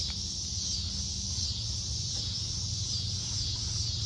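Insects calling in a steady, high-pitched chorus, with a low steady rumble underneath.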